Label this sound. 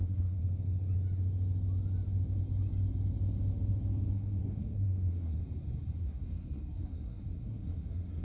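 bus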